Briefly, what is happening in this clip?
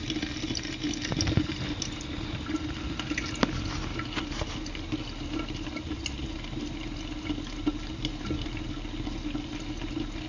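Thin stream of water running from a bathroom faucet into the sink, with a cat lapping at the stream: runs of quick, soft wet clicks over a faint trickle and a steady low hum.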